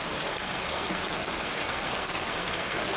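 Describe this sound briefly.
Steady rain-like noise: an even hiss with fine pattering that does not change.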